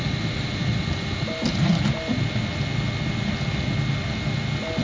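Delta 3D printer's stepper motors running as it prints, a steady low machine hum that shifts with the moves. Short pitched stepper whines come about two seconds in and again near the end.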